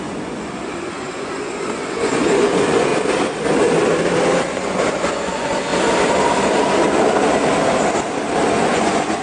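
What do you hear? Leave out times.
Munich U-Bahn train pulling out of an underground station, its traction motor whine rising in pitch as it speeds up and the wheels clattering on the rails, growing louder as the cars pass.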